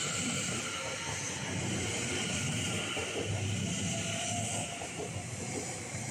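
Greater Anglia Class 720 electric multiple unit passing close by: a steady rumble of wheels on the rails with a hiss of rail and air noise. It eases off somewhat over the last few seconds as the train goes by.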